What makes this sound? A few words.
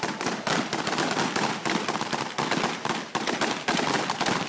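rifle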